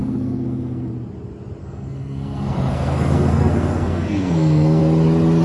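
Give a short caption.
Several cars' engines accelerating hard one after another as they pull away, each engine note climbing in pitch as the revs rise, with a loud swell as each passes.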